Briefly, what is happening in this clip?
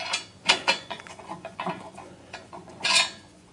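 Metal clinks and scrapes of bolts being worked into the holes of a Bobcat skid steer's metal battery tray: a string of sharp clinks.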